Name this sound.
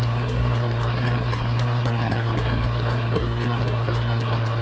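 ATV engine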